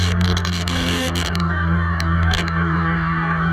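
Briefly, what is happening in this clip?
Aprilia RS 125's single-cylinder two-stroke engine heard from the rider's seat under way.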